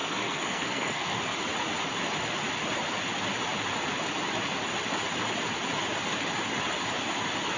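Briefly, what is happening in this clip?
Small waterfall pouring between boulders into a plunge pool: a loud, steady rush of splashing water.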